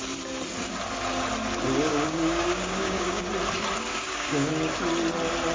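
Shrimp cooking in seasoned stock in a wok, with a steady bubbling hiss and a spatula stirring through them. A wavering pitched hum runs over it throughout.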